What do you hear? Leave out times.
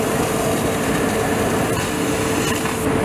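Laser cutting machine cutting steel plate.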